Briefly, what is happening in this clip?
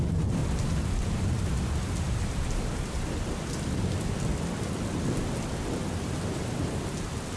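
Steady rain falling with thunder rumbling.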